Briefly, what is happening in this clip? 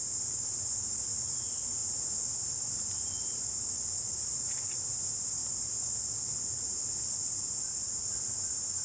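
A dense, steady, high-pitched chorus of insects such as crickets, unbroken throughout.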